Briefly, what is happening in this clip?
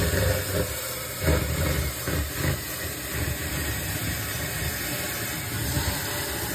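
Water spraying from a hose in a steady hiss, washing down a macerator pump assembly.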